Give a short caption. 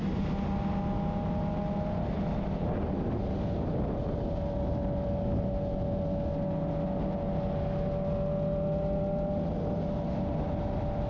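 Motorcycle engine running at a steady cruising speed over heavy wind and road rush, heard from the riding bike itself. The engine note holds level.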